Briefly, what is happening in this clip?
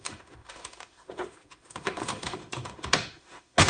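Hands working at a car's interior door panel and its wiring: a busy run of clicks, taps and rustles.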